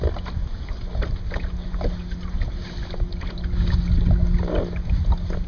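Wind rumbling on the microphone over the faint steady hum of a boat moving slowly across the lake, with scattered light clicks as a spinning reel is worked.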